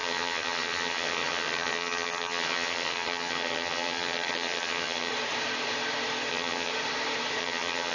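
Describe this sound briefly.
Homemade mini bike's small two-stroke engine running steadily at low speed, its idle not yet adjusted and its throttle improvised.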